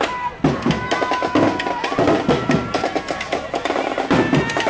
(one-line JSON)
{"title": "Washington Park, South Doctor Martin Luther King Junior Drive, Chicago, IL, USA - drums at end of parade route", "date": "2013-08-10 15:15:00", "description": "Walking the after the Bud Biliken Day parade. Listening to the drums of high school students.", "latitude": "41.79", "longitude": "-87.61", "altitude": "185", "timezone": "America/Chicago"}